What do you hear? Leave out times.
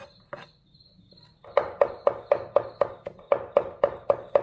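Cleaver mincing pig's throat cartilage and meat on a thick wooden chopping block.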